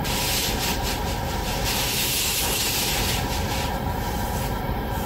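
Sonny's car wash tunnel equipment working on the car, heard from inside the cabin: a steady low rumble, with a hiss of the wash over the body that starts a moment in, is loudest around the middle and fades about three and a half seconds in.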